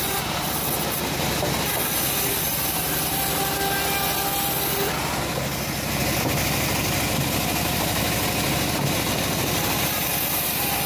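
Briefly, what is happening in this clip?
Homemade bandsaw ripping a slab of teak heartwood: the band blade cuts steadily through the wood over the machine's running drive.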